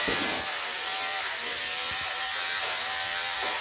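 Electric pet clippers running with a steady buzzing hum, shaving a long-haired cat's matted coat.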